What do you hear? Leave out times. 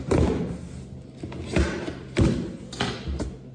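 Cardboard box being opened by hand: flaps folded back and handled, with about six dull thunks and taps and some cardboard rustling between them.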